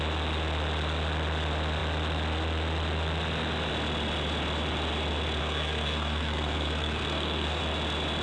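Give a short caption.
Small electric RC helicopter, a WLtoys V912, in flight, heard from a camera mounted on its own frame. A steady high motor whine sits over a loud, deep rotor hum and rushing rotor wash.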